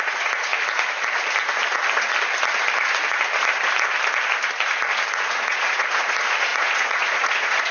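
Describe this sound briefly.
Audience applauding steadily: dense, continuous clapping that neither swells nor fades.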